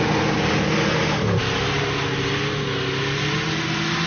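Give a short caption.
1967 Ford pickup truck's engine revving hard during a burnout across a field.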